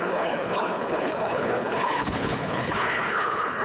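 Ju-jitsu competitor thrown onto the competition mat, landing with a single heavy thud about two seconds in, over steady chatter in a large sports hall. A raised voice calls out shortly after the landing.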